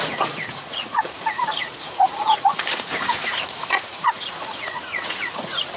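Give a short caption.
Hens clucking softly while they feed, with many sharp pecking taps as they peck chopped red peppers from a tray.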